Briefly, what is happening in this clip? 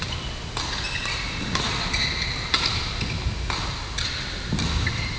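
Badminton play on several courts in a large, echoing sports hall.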